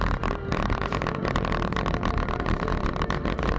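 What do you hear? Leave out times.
Steady wind and road rumble from riding a bicycle on a paved path, with wind buffeting the microphone and a constant hiss.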